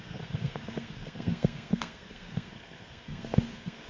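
Footsteps on old wooden floorboards: an irregular run of light knocks and thumps, with a few heavier steps.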